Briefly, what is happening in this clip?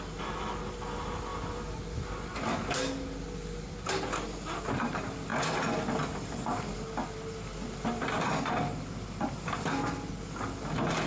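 Crawler excavator's diesel engine running steadily under load as it digs and scrapes soil, with frequent irregular clanks and knocks from the bucket, arm and tracks.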